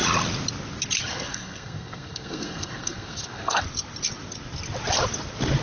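Metal pattern weights clinking and knocking as they are handled and set down on a paper pattern laid over fabric on the floor, a handful of sharp clicks with the loudest about a second in, amid paper rustling.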